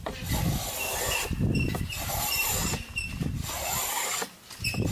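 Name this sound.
hand plane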